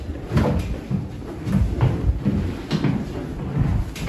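A person shifting and rolling over on a padded treatment table: a few light knocks and creaks with clothing rustle, spaced out.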